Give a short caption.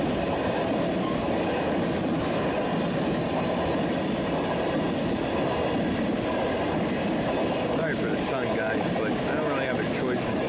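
Empty crude oil tank cars of a BNSF freight train rolling past: steady, loud noise of steel wheels on rail.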